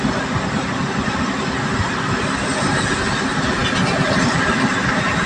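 Steady tyre and engine noise of a vehicle travelling at highway speed, heard from inside the cabin, growing slightly louder near the end.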